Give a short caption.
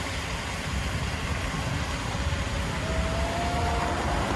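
The RC speedboat's 3.1 kW brushless electric motor whining at high speed.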